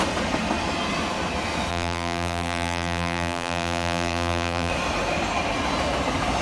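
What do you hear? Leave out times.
Double-stack intermodal train's container flatcars rolling past: a steady rumble of steel wheels on the rails with scattered clicks over rail joints.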